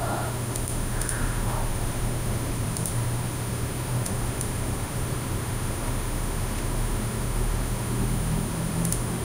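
A few faint computer mouse clicks, several in quick pairs, scattered over a low steady hum.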